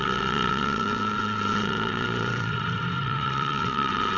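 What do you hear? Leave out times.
Motorcycle engine running under way, its pitch rising and falling several times through gear changes.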